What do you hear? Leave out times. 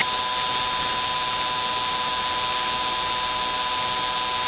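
A few light clicks.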